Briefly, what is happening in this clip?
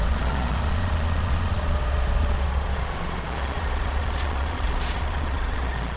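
Tandem-axle dump truck reversing.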